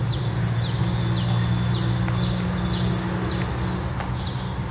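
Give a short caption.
A bird calling.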